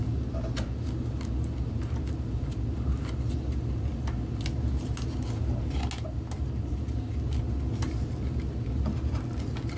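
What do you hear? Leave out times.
Light metallic clinks, rattles and clicks from wiring and small metal parts being handled, scattered throughout.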